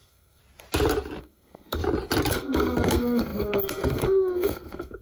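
Cardboard advent calendar door pushed in with a sharp knock about half a second in, then a quick run of clicks and crinkles as a foil bag is pulled out of the compartment.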